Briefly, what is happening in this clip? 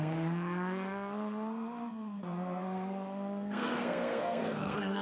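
Rally cars' engines revving hard as they accelerate out of tight mountain corners, several cars in turn. The pitch climbs with each pull and drops at every gear change.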